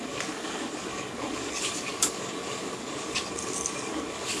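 Small metal washers clicking as they are picked from a pile and dropped onto bolts: a few light, separate clicks, the sharpest about two seconds in, over a steady background hiss.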